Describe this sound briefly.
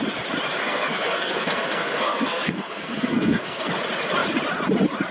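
Dense, continuous din of many birds calling over one another in a stork nesting colony, with a steady noisy background under the calls.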